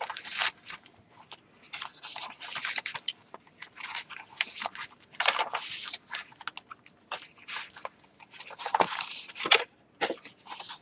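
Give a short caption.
Paper and heavy card pages of a handmade file-folder junk journal rustling and crinkling as they are turned and handled, in an irregular run of short rustles and taps.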